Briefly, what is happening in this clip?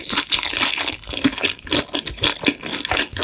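Close-miked chewing and crunching of pizza crust, in runs of crisp crackles with a few short pauses between mouthfuls.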